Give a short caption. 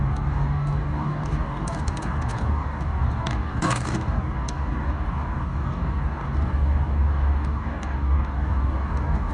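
Scattered clicks and taps of small plastic toy-train parts and a metal screwdriver being handled.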